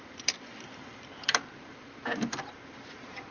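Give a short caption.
A flathead screwdriver clicking and scraping against a coin-cell CMOS battery and its metal motherboard holder, about half a dozen sharp irregular clicks as the stuck battery is pried at.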